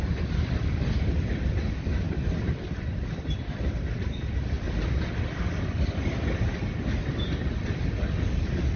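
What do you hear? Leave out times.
Freight train of covered hopper cars rolling past at close range.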